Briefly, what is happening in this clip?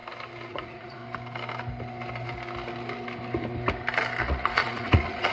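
Horizontal auger (masticating) juicer running: a steady motor hum under irregular crackling and crunching as carrots and fruit are pushed down the chute with the plunger and crushed by the auger.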